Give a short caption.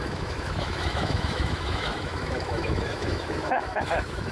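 Steady low wind and boat noise on open water, buffeting the microphone.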